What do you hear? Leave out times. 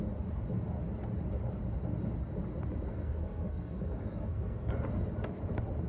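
JR West 321 series electric train running, heard from the driver's cab: a steady low rumble of wheels on rail, with scattered clicks and knocks.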